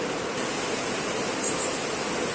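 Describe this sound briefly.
The Santa Rosa River runs steadily over rocks in shallow rapids, a constant rushing of water.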